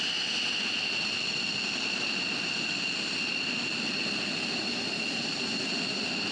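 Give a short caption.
Fighter jets taxiing at idle thrust: a steady jet-turbine hiss with a high whine on top, from F-35A and F-15C aircraft. The sound changes abruptly a few times as clips change, and in the last section, with an F-15C rolling past, the whine starts a little higher and settles lower.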